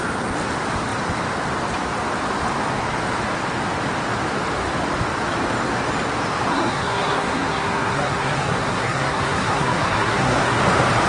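Steady rushing outdoor background noise with no distinct events, growing a little louder over the last two seconds or so.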